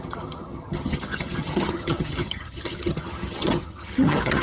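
Dog leashes being handled and hung up: metal leash clips clinking and jangling among rustling nylon webbing, with scattered clicks and a busier cluster of clinks near the end.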